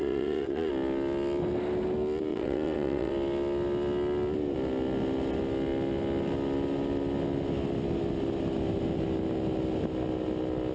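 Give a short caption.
Kawasaki Ninja 250R's parallel-twin engine through a nearly straight-piped DanMoto exhaust, under way on the road.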